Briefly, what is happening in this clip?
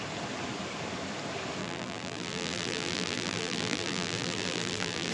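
Steady rushing of a small creek and its low waterfall, with rain falling on the water.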